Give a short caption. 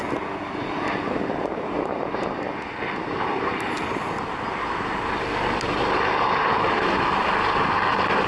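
Firefighting helicopter's rotors and turbine engines running as it flies low over the canyon on a water-drop run.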